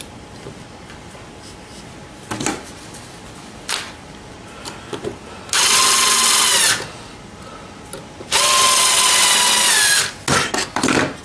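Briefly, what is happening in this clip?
Cordless drill boring dowel holes through the metal guide of a doweling jig into a wooden board.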